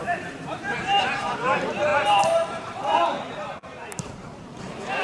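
Men's voices shouting and calling out across an outdoor football pitch during an attack on goal. The sound cuts out abruptly about three and a half seconds in, then the shouting resumes.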